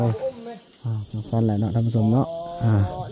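Speech only: a voice talking in short phrases with brief pauses.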